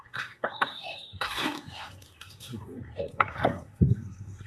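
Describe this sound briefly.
A steel mason's trowel tapping and knocking on fired clay bricks and mortar as bricks are bedded to the string line: a run of irregular clinks and knocks.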